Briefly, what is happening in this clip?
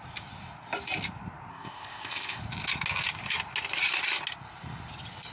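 Irregular sharp metallic clinks and taps of a farrier's hammer and steel shoeing tools working on a horse's hoof.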